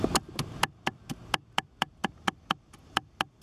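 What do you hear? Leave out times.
Cleaver chopping green mango on a wooden chopping board.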